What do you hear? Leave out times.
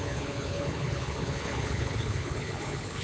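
Motorcycle and scooter traffic running past: a steady low engine-and-road rumble.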